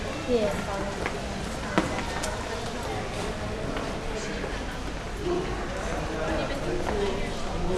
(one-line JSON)
{"title": "Perugia, Italy - in the stairs", "date": "2014-05-23 13:04:00", "description": "people walking and speaking, a mendicant softly singing on a machine drone.", "latitude": "43.11", "longitude": "12.39", "altitude": "463", "timezone": "Europe/Rome"}